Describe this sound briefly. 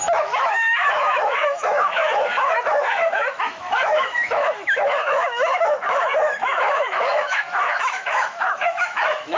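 A pack of hunting dogs yelping and barking without pause, many short high calls overlapping.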